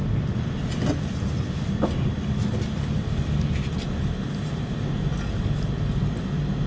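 Steady low rumbling background noise with a few faint clicks.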